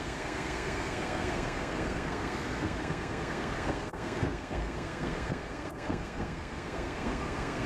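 Running noise of an 81-765.2 Moscow metro train heard from inside the passenger car: a steady rumble of wheels on rail and drive noise as the train runs into a station and slows, with two brief dips about four and six seconds in.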